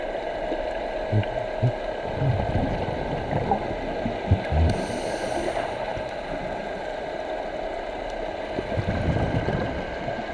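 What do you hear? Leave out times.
Underwater sound on a scuba dive.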